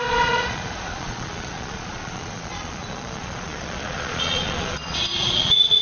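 Street traffic of motorbikes, scooters and cars on a wet road, a steady noise, with a vehicle horn tooting briefly just after a short cut in the sound near the start. More short horn toots come near the end.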